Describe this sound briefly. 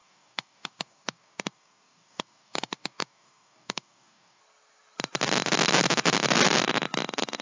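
Hand chisel cutting a deep mortise in wood.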